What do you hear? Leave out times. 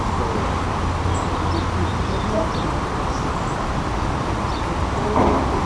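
Outdoor ambience at a pond.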